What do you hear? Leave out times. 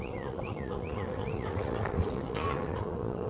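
Honeybees humming steadily around the hive.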